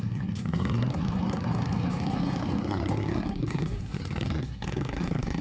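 ATV engine working under load as the quad climbs a soft sand and mud slope. The revs rise about half a second in and hold high, then dip and surge several times before picking up again near the end.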